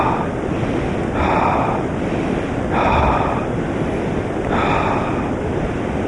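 A man breathing deeply in and out, about four slow breaths about a second and a half apart.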